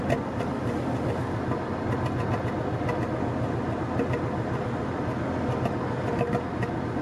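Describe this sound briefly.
Exhaust of a 1992 Acura Legend's 3.2-litre V6 idling at the dual tailpipes.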